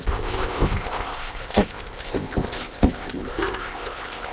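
Canoe being paddled on a slow river: paddle strokes and water lapping against the hull, with a brief low rumble of wind on the microphone about half a second in and a few faint, brief voice-like sounds.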